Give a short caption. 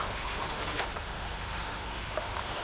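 Water of a small trout stream running over rocks: a steady rushing babble with a few faint ticks.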